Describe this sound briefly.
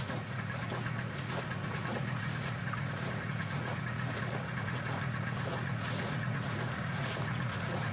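A small engine idling steadily, growing gradually louder.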